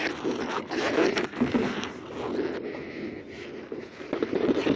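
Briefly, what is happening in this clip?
Fishing reel being cranked to retrieve line: a rough, scraping whir that comes and goes in uneven pulses.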